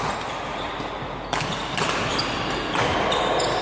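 Badminton rally: sharp cracks of rackets striking the shuttlecock, the loudest right at the start and three more about 1.3, 2 and 3 seconds in, ringing on in the echoing sports hall, with brief high squeaks of shoes on the wooden floor.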